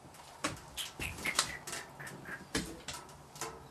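A few light knocks and clicks, spaced irregularly, with a couple of faint short squeaks in between.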